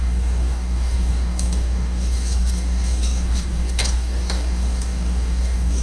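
Small scissors snipping through a thin sheet of Depron foam: a scattering of short, crisp snips, the strongest about four seconds in, over a steady low electrical hum.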